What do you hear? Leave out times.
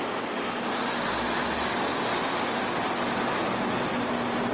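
Class 156 Sprinter diesel multiple unit pulling away, its underfloor Cummins diesel engines running steadily under power with a constant drone.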